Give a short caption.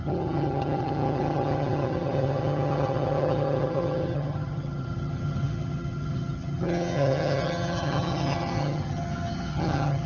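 Approaching CSX freight train's locomotive horn sounding a multi-note chord.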